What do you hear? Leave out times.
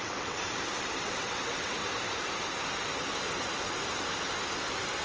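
Shallow mountain stream rushing over rocks and through small cascades, a steady, unbroken rush of water.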